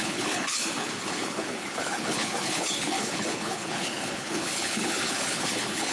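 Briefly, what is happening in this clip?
Coal train wagons rolling past on the rails.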